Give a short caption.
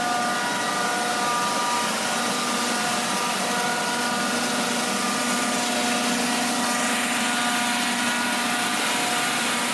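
CK6031B heavy-duty face lathe running with a big drum workpiece chucked: a steady mechanical hum with several constant whining tones from its drive.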